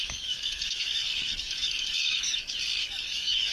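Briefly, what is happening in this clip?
Common tern colony calling.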